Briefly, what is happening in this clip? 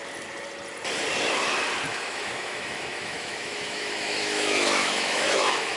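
Road traffic.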